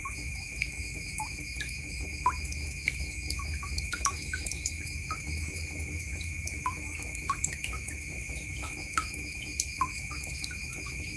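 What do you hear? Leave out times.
Water dripping and trickling from a tap into a plastic basin full of water, with irregular small plinks and splashes. A steady high tone and a low hum run underneath.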